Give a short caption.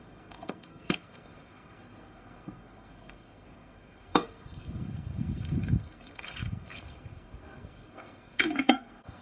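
Bread ingredients being added to a metal bowl of flour.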